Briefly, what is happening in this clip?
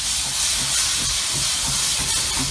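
Diesel locomotives passing directly beneath: a loud rushing hiss of exhaust blowing up from the stacks over the low rumble of the engines.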